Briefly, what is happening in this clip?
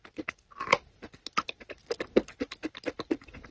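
Wet, sticky chewing and biting of a mouthful of soft yellow clay paste: fast runs of short wet clicks and smacks that come in clusters.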